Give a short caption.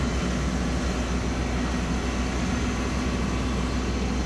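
Kubota L3302 tractor's three-cylinder diesel engine running steadily while driving a rotary cutter through tall grass and weeds, heard from the operator's seat.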